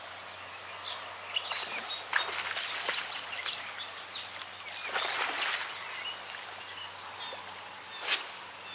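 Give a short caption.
Birds chirping and singing all through.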